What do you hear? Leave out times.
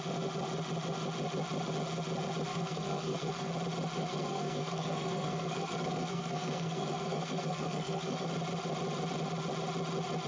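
1976 Mercury inline-six two-stroke outboard being started.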